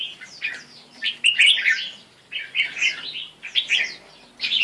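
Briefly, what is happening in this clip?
A caged red-whiskered bulbul singing: quick, chirpy warbled phrases, one after another with short pauses between them.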